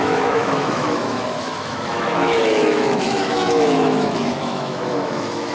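A pack of late model stock cars racing past, several V8 engines at high revs with overlapping pitches that rise and fall. It gets louder about two and a half to three and a half seconds in.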